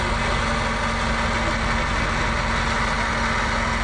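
Electric bumper-mounted winch pulling in its steel cable through a roller fairlead: a steady motor hum with one constant tone, with a vehicle engine running underneath.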